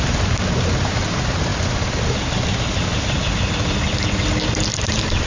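Storm ambience after a hailstorm: water trickling and dripping, over a steady low rumble, with a few faint ticks about three and a half to four and a half seconds in.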